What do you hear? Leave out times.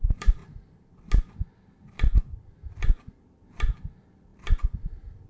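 Serrated knife slicing a zucchini into rounds on a plastic cutting board.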